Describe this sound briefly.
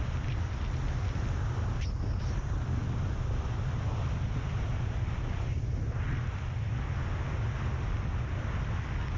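Heavy wind buffeting on a GoPro's microphone while skiing downhill at speed, a steady low rumble under the continuous hiss of sliding over groomed snow.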